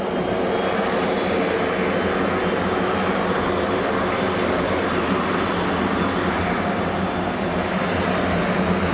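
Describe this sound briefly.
McDonnell Douglas MD-80's two rear-mounted Pratt & Whitney JT8D turbofans at takeoff thrust, their jet blast heard from right behind the engines as a loud, steady roar.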